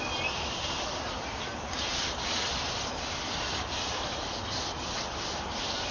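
Hands rubbing and sliding over the worn rubber tread of a semi-truck tire, feeling for flat spots; faint, scratchy strokes come and go.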